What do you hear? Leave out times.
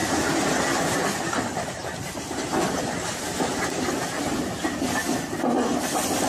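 Loose clay bricks pouring out onto a pile, a continuous clattering and grinding rattle with scattered sharper clacks of brick striking brick.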